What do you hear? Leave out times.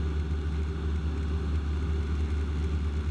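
Cessna 172R's four-cylinder Lycoming engine and propeller running steadily in flight, heard from inside the cockpit as an even, strong low hum.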